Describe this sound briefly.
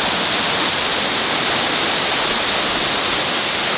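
Steady rushing of a swollen, fast-flowing river in flood.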